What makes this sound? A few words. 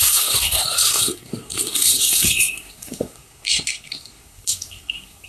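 plastic bag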